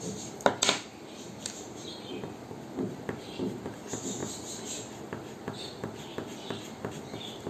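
Coloured pencil scratching on paper in quick short shading strokes, about three a second, with one louder tap just under a second in.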